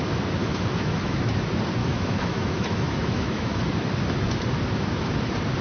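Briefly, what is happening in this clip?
Steady rush of flowing water, as from a stream or river, with a few scattered sharp clicks or knocks.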